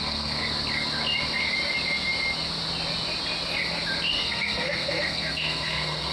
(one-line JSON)
{"title": "綠屋民宿, 桃米里 Nantou County - In the morning", "date": "2015-06-10 05:28:00", "description": "Crowing sounds, Bird calls, Frogs chirping, Early morning\nZoom H2n MS+XY", "latitude": "23.94", "longitude": "120.92", "altitude": "495", "timezone": "Asia/Taipei"}